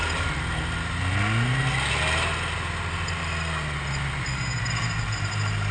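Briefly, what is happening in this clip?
Motorcycle engine revving up and falling back again and again.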